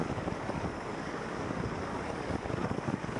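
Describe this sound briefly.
A vehicle in motion: steady wind rushing over the microphone mixed with road and engine noise, with no clear engine note standing out.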